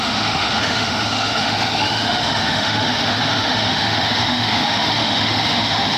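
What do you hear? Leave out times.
Tractor engine running as it drives a reaper cutting standing wheat, steady in tone and growing steadily louder as it comes closer.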